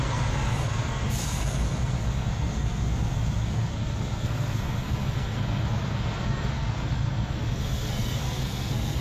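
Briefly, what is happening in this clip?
Steady in-cabin vehicle noise, a low engine hum with road and traffic noise, heard from inside a car creeping along in slow highway traffic.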